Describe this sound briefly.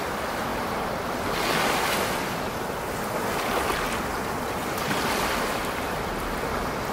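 Ocean surf: a steady wash of small waves breaking on the shore.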